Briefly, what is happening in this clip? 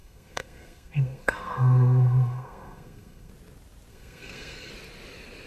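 A woman's soft, low voice making short steady hums.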